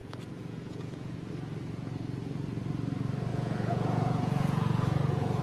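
A motor vehicle's low engine rumble growing steadily louder as it approaches, loudest near the end.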